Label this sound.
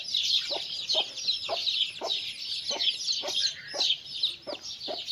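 chicken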